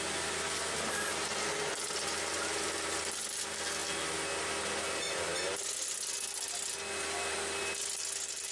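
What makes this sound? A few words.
spray paint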